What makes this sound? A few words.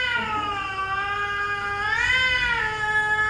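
cat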